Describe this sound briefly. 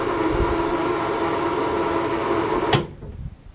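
Switch clicks.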